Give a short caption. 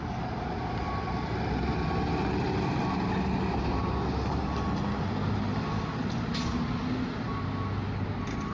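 An ambulance driving past without a siren.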